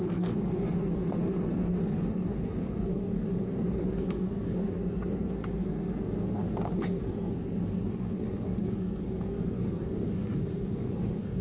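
Steady low rumble of road and tyre noise inside a car's cabin while driving.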